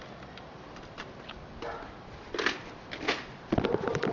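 Scattered light clicks and rustles of a handheld phone camera being moved, thickening into a quick run of sharp knocks near the end.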